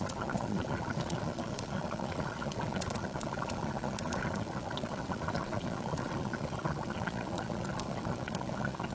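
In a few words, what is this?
boiling curry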